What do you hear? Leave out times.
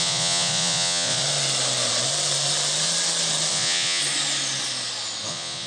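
Modified International 966 Pro Farm pulling tractor's diesel engine at full throttle under load, loud and steady while it drags the sled.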